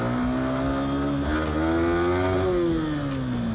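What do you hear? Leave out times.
Yamaha R15M's 155 cc single-cylinder engine accelerating from walking pace.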